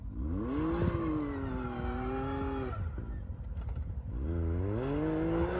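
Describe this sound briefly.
Side-by-side UTV engines running and revving while driving through deep snow.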